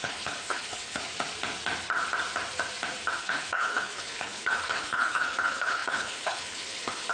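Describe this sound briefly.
A cleaver on a round wooden chopping block.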